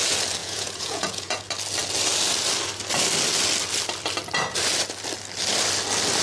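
Thin plastic bag rustling and crinkling as it is pulled and smoothed over an upturned china plate, with a few sharp clicks along the way.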